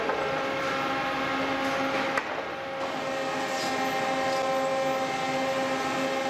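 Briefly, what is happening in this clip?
Sawmill machinery running: a steady motor whine of several pitches, with occasional sharp knocks of lumber.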